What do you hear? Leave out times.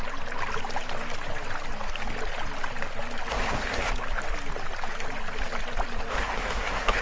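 Steady running-water sound like a stream.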